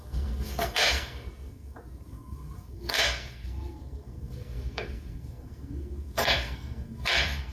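Kitchen knife knocking down onto a plastic cutting board while slicing potato, about five sharp chops spaced irregularly one to two seconds apart. A low steady hum runs underneath.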